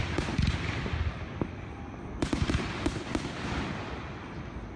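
Aerial firework shells bursting in sharp bangs. There are three in the first second, a quick run of about five between two and a half and three and a half seconds in, and another right at the end.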